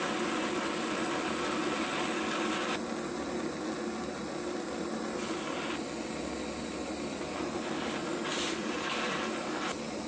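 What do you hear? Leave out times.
Gas blowtorch flame hissing steadily while it heats a brass fitting for soldering, its tone shifting a few times as the flame moves.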